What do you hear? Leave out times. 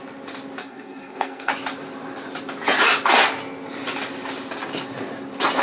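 Toy MP40 BB gun being handled, with plastic clicks and knocks as its movable magazine is worked.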